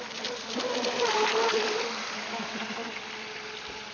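AquaCraft P-27 Gunslinger RC boat's brushless electric motor whining at speed, with hissing spray off the hull. It swells as the boat passes close about one and a half seconds in, the pitch dipping slightly, then fades away.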